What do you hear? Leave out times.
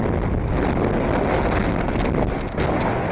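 Wind buffeting the microphone of a handheld camera on a moving Blokart land yacht, a steady loud rush.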